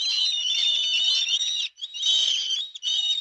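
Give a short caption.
A flock of seabirds calling: a dense, high-pitched chatter of overlapping cries with a few short breaks.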